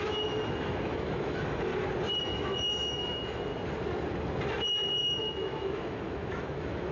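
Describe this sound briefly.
Flatcars of a rail train, loaded with strings of welded rail, rolling past with a steady rumble and rattle.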